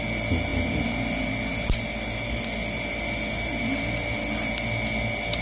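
Night-time chorus of crickets: a steady, high-pitched trilling at two pitches that holds unchanged. A single sharp click stands out about one and a half seconds in.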